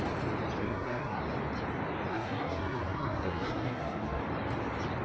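Steady outdoor background noise, a low hum with a few faint ticks.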